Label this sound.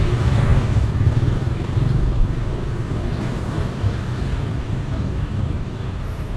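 street traffic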